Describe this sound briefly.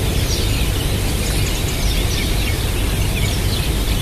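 Songbirds singing in a dawn chorus: many short, high chirps and trills scattered throughout, over a steady low background noise.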